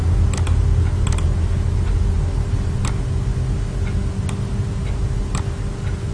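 Computer mouse clicking: several sharp clicks at uneven intervals, some in quick pairs, over a steady low hum.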